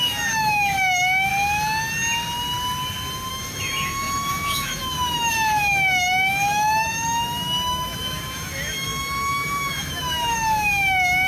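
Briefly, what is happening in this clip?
Fire engine siren wailing.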